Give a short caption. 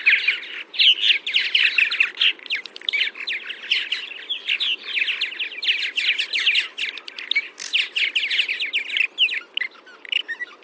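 Barn swallows twittering.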